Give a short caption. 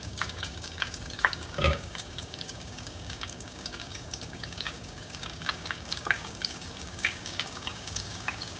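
Coated chicken pieces deep-frying in hot oil in a stainless steel saucepan.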